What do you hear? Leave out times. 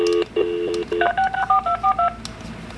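VTech cordless phone handset on speakerphone: about eight short key-press beeps.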